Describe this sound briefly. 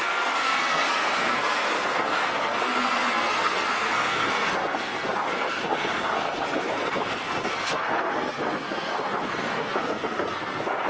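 Freight train of container wagons carrying tank containers passing close by at speed.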